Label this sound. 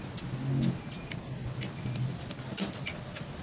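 utility knife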